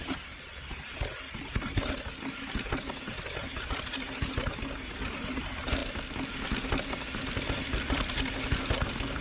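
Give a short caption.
Mountain bike rattling and clattering down a rocky dirt trail, heard from a handlebar-mounted camera: tyres crunching over dirt and stones, with constant small knocks and rattles from the chain and frame.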